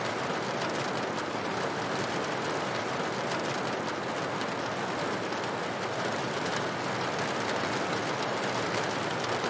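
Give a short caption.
Steady rain on a tin roof, an even, dense patter.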